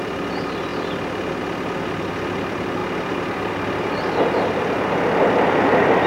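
KiHa 11 diesel railcar approaching: a steady diesel engine hum, joined by growing wheel-on-rail rumble that gets louder over the last couple of seconds.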